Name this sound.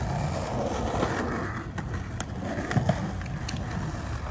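skateboard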